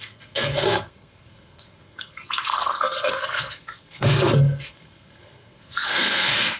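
Water poured from a glass into a plastic bowl of pickling brine, splashing in two separate pours about three seconds apart. Two short knocks come between them, about half a second in and near the middle.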